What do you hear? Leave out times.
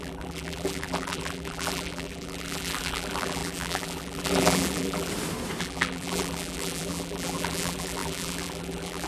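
Boxer puppies scuffling at play on a tile floor: many scattered clicks and scrabbles of claws and toys.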